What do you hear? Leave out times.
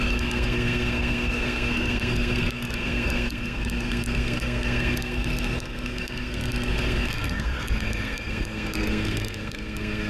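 Motorcycle engine running on the move.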